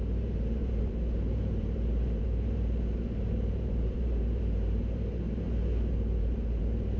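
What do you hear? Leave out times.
Avro Anson's twin Armstrong Siddeley Cheetah radial piston engines running in flight: a steady, even drone with no change in pitch.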